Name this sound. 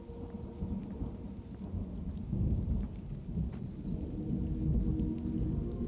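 thunder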